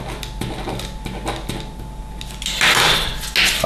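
Ballpoint pen scratching lightly on a small slip of paper, then louder paper rustling for about a second near the end as the slip is handled around the pen.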